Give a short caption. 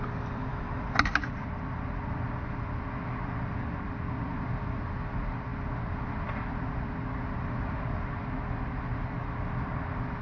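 Steady background hum of room ambience with a faint constant tone.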